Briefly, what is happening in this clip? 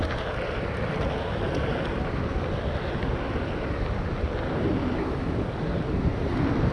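Wind buffeting the microphone of a rider moving along on a Onewheel XR electric board, steady throughout.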